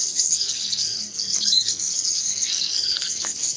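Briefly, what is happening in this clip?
A dense chorus of high chirping from many birds and insects, with fainter, lower repeated calls underneath.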